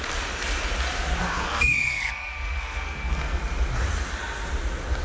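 An ice hockey referee's whistle blown once, a high blast about two seconds in that falls slightly and fades over the next two seconds. Under it is steady rink noise with a low rumble.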